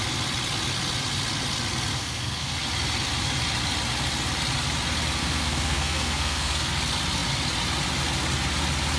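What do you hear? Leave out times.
Packard Merlin V-12 engine of a P-51D Mustang running in flight, heard from inside the cockpit: a loud, steady drone whose pitch shifts slightly a few times.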